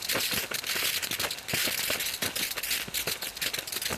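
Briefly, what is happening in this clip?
Nico Europe eco ground fountain firework spraying sparks.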